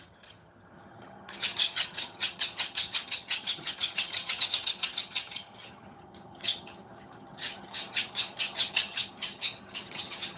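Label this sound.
toy rattle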